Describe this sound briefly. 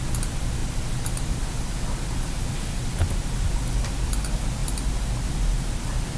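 Computer mouse clicks and a few keyboard keystrokes over a steady low hum.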